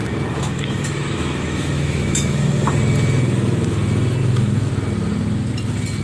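A passing road vehicle's engine hum that swells over a few seconds and then fades, with a few faint clicks.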